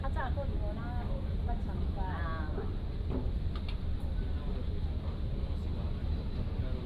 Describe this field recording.
From the station platform, Went export